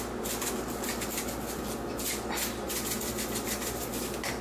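Garlic salt shaker being shaken over a pan: a run of quick, light ticks that come more sparsely toward the end.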